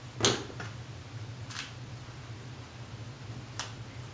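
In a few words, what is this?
handling noise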